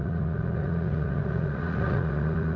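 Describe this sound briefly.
Subaru Impreza STI's turbocharged flat-four engine drones steadily through an A.R.T. titanium aftermarket exhaust while the car cruises at a nearly constant engine speed.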